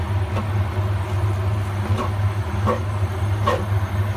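Fried rice sizzling in a nonstick pan on an induction hob over a steady low hum. A wooden spatula scrapes and knocks against the pan about five times.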